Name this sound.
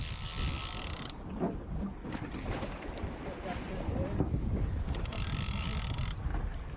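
fishing reel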